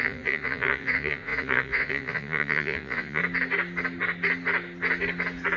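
Giant green tree frogs (white-lipped tree frogs) calling: loud croaking made of short, rapid calls, about four a second.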